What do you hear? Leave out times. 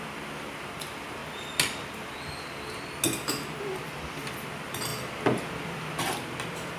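Metal spoons and forks clinking and scraping against a glass bowl and a ceramic plate while eating.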